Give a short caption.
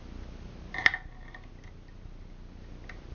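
Sharp metallic clinks of a torque wrench and socket on the connecting-rod cap bolts in a Tecumseh small-engine crankcase.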